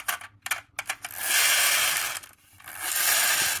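Friction motor of a 1970s plastic toy bus whirring in two bursts of about a second each as its powered front wheels are spun, after a few light handling clicks. The owner thinks the friction motor is pretty much shot.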